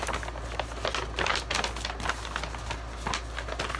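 A brown paper shopping bag rustling and crackling as it is handled and folded, with irregular crackles, the loudest cluster about one and a half seconds in.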